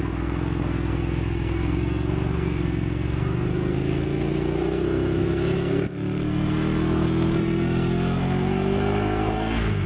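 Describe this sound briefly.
Motorcycle engine accelerating on the road.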